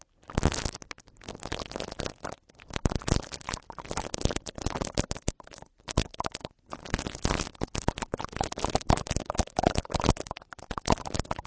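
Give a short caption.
Two soft silicone bristle ear picks brushing, rubbing and poking into the grilles of a stereo X/Y recorder's two microphone capsules. The result is close, scratchy rustling in irregular strokes with brief pauses between them.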